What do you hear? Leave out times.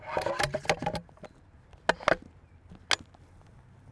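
Carl Gustaf M2 recoilless rifle being loaded at the breech with an 84 mm round: a series of sharp metal clicks and knocks.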